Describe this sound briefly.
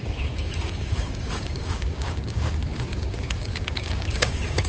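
Creek water running over riffles as a steady low rumble with a faint hiss.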